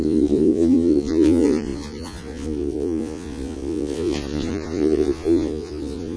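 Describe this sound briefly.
Silver Modena pigeons cooing over and over in quick, overlapping low phrases, the display cooing of a male puffed up with its tail fanned as it courts another bird.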